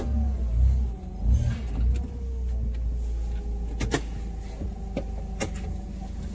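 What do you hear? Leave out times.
Forklift at work.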